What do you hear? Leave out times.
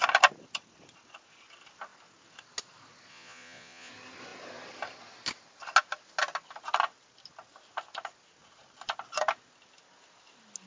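Irregular clicks and clinks of small hard objects being handled.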